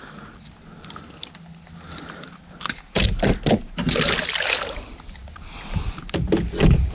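Sharp knocks and clunks of gear being handled against a small boat's hull, starting about three seconds in and coming again in a cluster near the end, with a short rushing, splashy noise about four seconds in.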